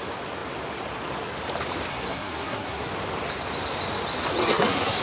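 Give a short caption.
Outdoor ambience.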